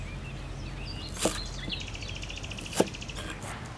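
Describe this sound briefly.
Birds chirping throughout, with a few sharp, widely spaced knocks of a cleaver striking a wooden chopping block as fresh herbs are cut.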